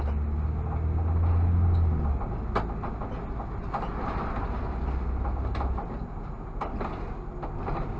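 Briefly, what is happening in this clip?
Irisbus Citelis CNG city bus running on the move, heard from inside the driver's cab.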